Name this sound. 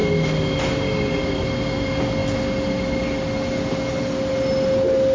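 subway train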